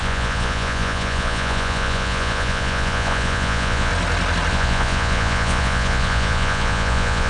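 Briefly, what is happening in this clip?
2015 Chevy Silverado pickup's engine idling, a steady low hum.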